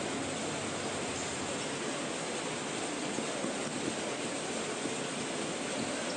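Steady din of spectators and players at a futsal match, a dense even wash of noise with faint distant voices in it.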